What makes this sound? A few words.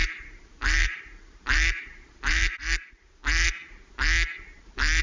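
duck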